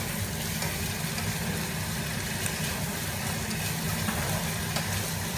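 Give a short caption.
Onion and mushrooms sizzling as they fry in butter and olive oil in a stainless steel pot, a steady hiss, with a few faint clicks from stirring.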